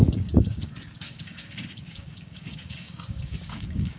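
Low rumbling wind buffeting and handling noise on a handheld phone's microphone, loudest in two surges in the first half second. Faint, rapid high ticking runs behind it.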